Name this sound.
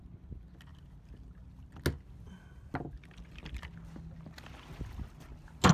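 oyster shells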